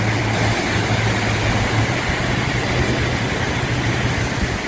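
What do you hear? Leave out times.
Beach ambience: small waves washing on the shore and wind rumbling on the microphone.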